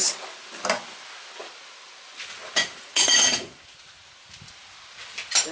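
Metal clinks from a long steel bar and socket being taken off an engine bolt and handled, with a louder ringing metallic clang about two and a half seconds in and another clink near the end.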